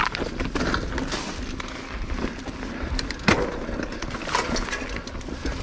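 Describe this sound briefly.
Mountain bike riding down a dirt singletrack: tyres rolling and crunching over dirt and small stones, with frequent sharp knocks and rattles from the bike over bumps.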